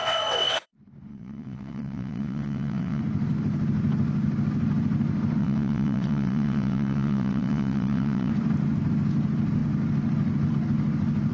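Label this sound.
car engine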